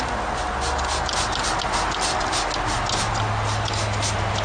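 Irregular light clicks and ticks from a spray bottle of cleaner and a clear plastic panel being handled. A low steady hum comes in about three seconds in.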